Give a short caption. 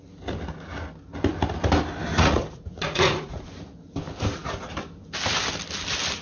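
Scissors snipping open packaging in a few short cuts.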